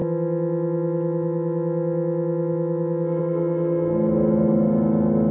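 A roughly 100-year-old Spaethe reed pump organ (harmonium) holding a sustained drone chord of several steady notes in a reverberant hall. A little past three and a half seconds in, a lower note joins and the sound grows louder.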